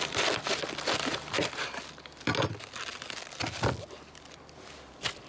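Knife cutting through a raw head of white cabbage on a wooden cutting board: crisp crackling and tearing as the leaves split, with about five sharp knocks roughly a second apart.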